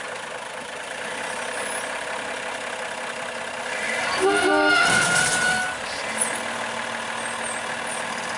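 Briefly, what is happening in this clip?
Small narrow-gauge diesel locomotive running steadily as it pulls away with a brake van.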